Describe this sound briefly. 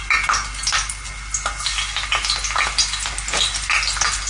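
Finely chopped garlic sizzling in hot oil on a tawa, with a steady hiss and many irregular crackles and pops: the garlic frying for a tempering (baghar).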